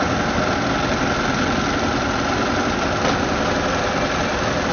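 A nearby engine idling steadily with a pulsing low rumble and a thin steady whine above it, and one brief click about three seconds in.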